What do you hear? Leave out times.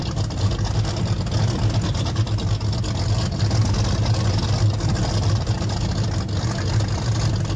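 Motorboat engines running steadily, a constant low hum under a loud rush of wind and water.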